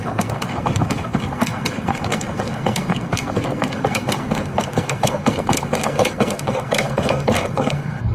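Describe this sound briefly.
Push broadcast spreader rattling with rapid, continuous clicking from its gears and spinner as it is wheeled across a lawn, throwing out coffee grounds.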